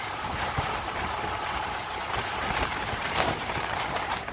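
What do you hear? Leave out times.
Moving vehicle running on the road: a steady engine and road rumble with a faint engine whine that slowly drops in pitch, and scattered light rattles and clicks.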